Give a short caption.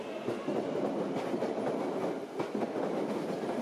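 London Underground electric trains.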